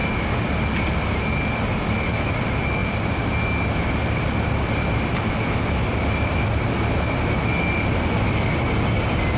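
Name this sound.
diesel locomotive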